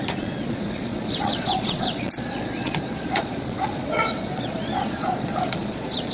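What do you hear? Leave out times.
Female bananaquit calling: thin high chirps and two quick trills of short descending notes.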